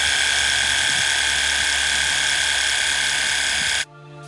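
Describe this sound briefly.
Pressure washer running, its water jet spraying onto a heap of loose soil: a loud steady hiss with a high whine.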